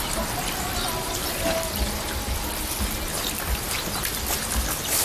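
Water from a garden hose running and trickling steadily over a car's roof and windshield glass.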